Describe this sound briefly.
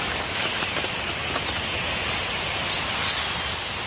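Rain falling steadily on foliage.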